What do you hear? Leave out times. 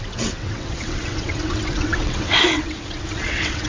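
Small forest brook trickling over a noisy bed.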